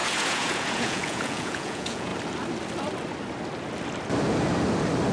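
Seawater washing over rocks with a steady hiss. About three quarters of the way in it changes abruptly to heavier, deeper ocean surf breaking on a rocky shore.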